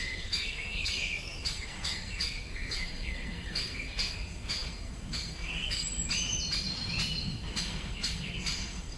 Gogulec nature reserve, Zlotkowo - spring forest ambience
recorded in the heart of a Gogulec nature reserve, north from Poznan on a rainy afternoon. The place is very overgrown with dense vegetation. Bird activity increasing after short rain. inevitable plane rumble. (roland r-07)